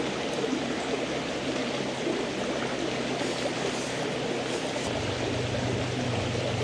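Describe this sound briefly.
Steady rushing of a flowing stream or river, unbroken and even.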